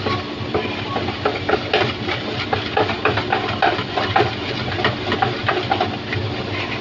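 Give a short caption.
Wire whisk beating a thin green pandan and coconut-milk puto batter in a plastic bowl: rapid irregular clicking and tapping of the wires against the bowl, over a steady low hum.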